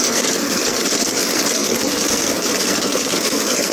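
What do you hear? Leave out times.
Playback of an experimental electroacoustic sound artwork: a dense, steady noise texture full of fine crackles.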